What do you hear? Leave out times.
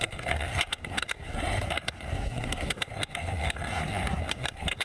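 Mountain bike descending a rocky gravel trail, heard through a GoPro mounted on the bike: steady wind rush on the microphone, with the tyres crunching over stones and a constant clatter of knocks and rattles from the bike and camera mount.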